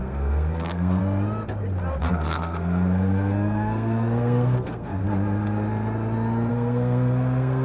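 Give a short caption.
Rally car engine heard from inside the cockpit, launching off the stage start and accelerating hard up through the gears, the revs climbing and falling back at each gear change.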